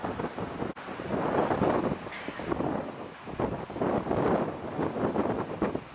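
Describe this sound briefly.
Wind blowing over the camera microphone.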